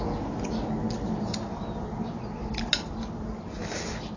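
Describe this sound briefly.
A person chewing food close to the microphone: soft wet mouth clicks and smacks at an irregular pace.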